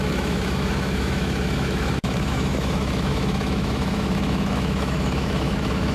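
Small sailboat's motor running steadily at low revs, a constant even hum. The sound drops out for an instant about two seconds in.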